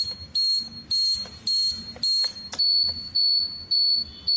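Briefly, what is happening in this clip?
Indicator buzzer on an electric scooter's turn-signal circuit beeping in time with the flasher.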